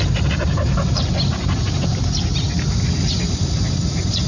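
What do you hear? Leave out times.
Jindo dogs panting as an adult dog and a puppy sniff each other, with many light, scattered clicks throughout.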